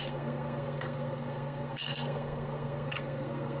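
Go stones clicking: a short clatter of stones in the wooden bowl as a hand takes some, then sharp single clicks of stones set down on the wooden board about one, two and three seconds in. A steady low hum runs underneath.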